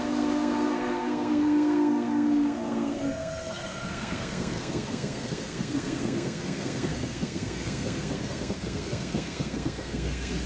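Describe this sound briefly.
Norfolk and Western 611, a class J 4-8-4 steam locomotive, blows its steam whistle for the crossing.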